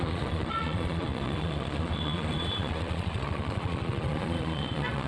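Motorcycle engine running steadily close to the microphone while riding through street traffic, with a fast low pulsing throughout.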